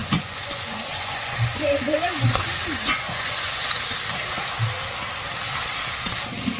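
Raw chicken pieces sizzling in hot oil in a metal kadai while a metal spatula stirs them, with a few sharp scrapes and knocks of the spatula against the pan. The chicken has just gone into the fried onion, ginger and tomato masala to be browned. The sizzle drops off about a second before the end.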